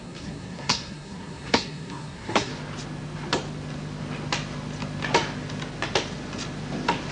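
Light, sharp clicks or taps, roughly one a second and slightly irregular, over a steady low hum from the soundtrack.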